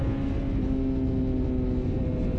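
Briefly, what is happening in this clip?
BMW S1000RR sport bike's inline-four engine running at highway speed under a steady throttle, the bike accelerating.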